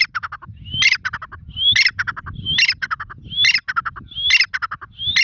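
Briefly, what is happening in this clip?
Grey francolin (Irani teetar) calling.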